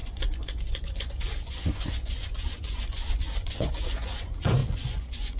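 Hand trigger spray bottle pumped again and again, misting a diluted bleach solution onto a potted orchid to disinfect it. It makes a quick run of short hissing sprays, about two or three a second, with one louder knock about four and a half seconds in.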